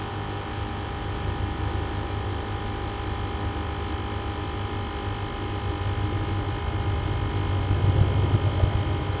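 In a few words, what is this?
machine hum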